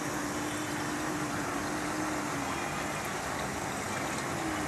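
Steady hiss of water circulating through hydroponic grow pipes, with a low steady hum that stops about halfway through and comes back briefly near the end.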